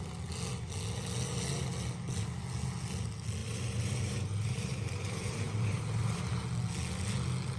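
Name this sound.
car engine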